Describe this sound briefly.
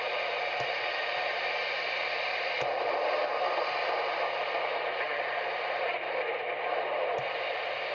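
Realistic TRC-433 CB radio receiving steady band static through its speaker, with the squelch open, as it is stepped up through the channels.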